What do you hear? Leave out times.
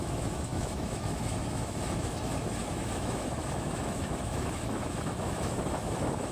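Tractor-driven groundnut thresher running steadily while threshing, its drum and blower churning through plants over the tractor's engine. The result is a continuous loud mechanical din with a low hum and a thin high whine.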